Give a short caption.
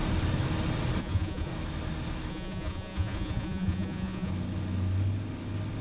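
Vehicle engine idling, a steady low hum with a constant drone.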